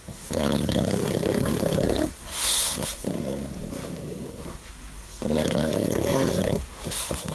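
Pug snoring in its sleep: three long, loud snores about two and a half seconds apart, with soft breathing between them. This is the heavy snoring typical of a flat-faced breed.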